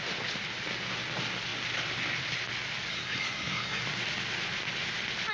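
A steady soft hiss, rain-like, with no clear events in it. Near the end a girl's voice breaks in with a short exclamation that rises sharply in pitch.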